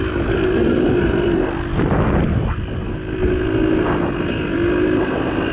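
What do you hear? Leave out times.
Off-road vehicle engine running at steady revs while riding a rough trail.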